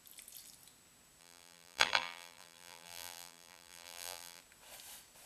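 A ceramic mug is set down on a countertop with a sharp double clack about one and a half seconds in, followed by soft, intermittent squishing and scuffing as hands knead sticky oat dough in a plastic bowl.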